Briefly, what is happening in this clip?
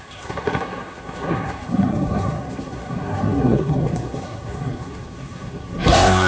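Recorded rain and rolling thunder fading in, with several deep rumbles.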